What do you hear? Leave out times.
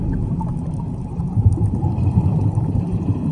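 Scuba regulator free-flowing underwater: a continuous rumble and gurgle of escaping air bubbles.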